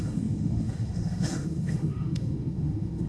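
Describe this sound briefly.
Steady low roar inside the cabin of a Boeing 777-300ER climbing after takeoff: engine and airflow noise heard from a window seat, with a few scattered clicks.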